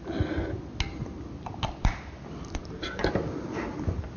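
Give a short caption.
Handling noise of an XLR microphone cable and its connectors: scattered rustles and light clicks.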